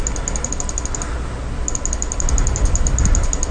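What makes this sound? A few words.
ticking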